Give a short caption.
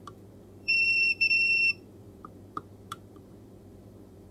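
Multimeter continuity beeper sounding as test probes touch pads on a circuit board.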